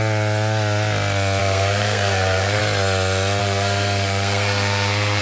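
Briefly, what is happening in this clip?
Two-stroke chainsaw running under load, cutting wood.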